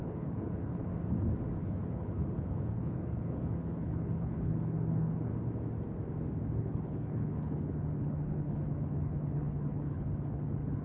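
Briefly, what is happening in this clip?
Car cabin noise while driving at speed: a steady drone of tyres and engine with a steady low hum, heard from inside the car.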